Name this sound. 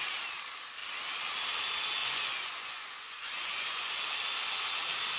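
electric drill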